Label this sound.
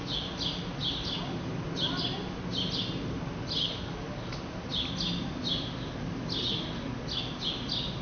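bird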